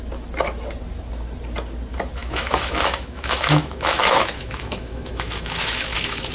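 Perforated cardboard door of an advent calendar being pried open, then a small clear plastic bag of LEGO pieces crinkling as it is handled, with the crinkling becoming denser and steadier near the end.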